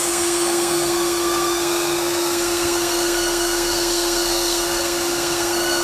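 Haas ST10 CNC lathe running a parting-off cut with the cutoff tool under flood coolant: a steady machine whine over the hiss of the coolant spray, with fainter higher tones rising slightly about one and a half seconds in.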